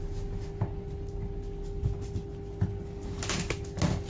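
Scattered light clicks and knocks of objects being handled, with a louder clatter of knocks near the end, over a steady hum.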